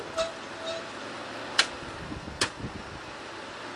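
A few sharp single clicks, most likely the starter solenoid, over a steady background hum, with the 305 Chevy V8 not cranking: the battery is too weak to turn it over.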